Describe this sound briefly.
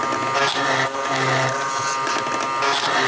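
Electric mortising machine running, its cutter plunging repeatedly into a hardwood door-frame piece.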